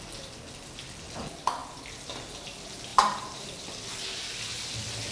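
Boneless chicken pieces deep-frying in hot oil in a kadai, a steady sizzle. Twice, about a second and a half apart, the steel ladle clinks sharply against the kadai.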